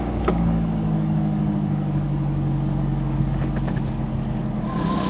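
A 1998 Toyota Celica's 2.2 L 5S-FE four-cylinder engine idling steadily. About five seconds in, a faint steady high squeal from the main drive belt joins in. The owner puts the squeal down to the belt; a misaligned pulley or worn pulley bearings could also cause it.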